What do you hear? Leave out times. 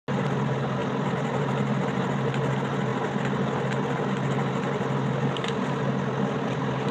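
A steady low hum, like a motor running, under faint scratching of colored pencil on paper, with a few light ticks.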